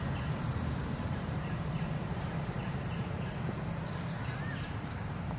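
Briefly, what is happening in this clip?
Outdoor ambience: a steady low rumble.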